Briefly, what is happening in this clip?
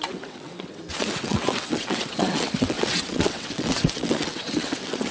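Many irregular knocks, crunches and rustles of people moving and working in dry undergrowth, with faint voices underneath.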